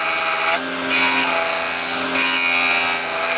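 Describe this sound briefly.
Wood lathe running while a gouge cuts a spinning wooden plate: a loud hiss of shavings coming off over the lathe motor's steady whine, in several short passes.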